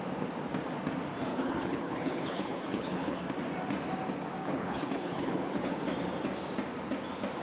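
Basketball game sounds: a ball bouncing on the court, with scattered sharp knocks over a steady background din.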